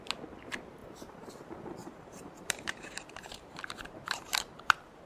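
Fresh AA batteries being fitted into a plastic flashlight: a series of sharp clicks and rattles, the loudest about four and a half seconds in.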